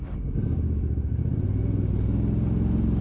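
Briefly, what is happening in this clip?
Argo 8x8 750HDi's V-twin engine, heard from the driver's seat, running steadily.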